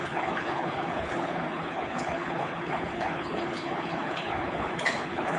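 Soft, wet mouth clicks of someone chewing dried cranberries, a few scattered smacks over a steady background hiss.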